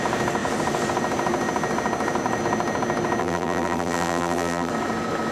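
Corner mill in a square-hole holder cutting a 10 mm square hole dry into S50C carbon steel, the spindle turning at 200 rpm: a steady, rapidly pulsing grinding of the cutter biting the steel, with a steady high whine over it.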